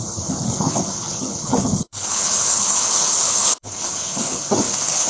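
Chopped onion, tomato and cabbage sizzling in hot oil in a frying pan as they are stirred with a wooden spatula, with soft scrapes of the spatula against the pan. The sound cuts out briefly twice.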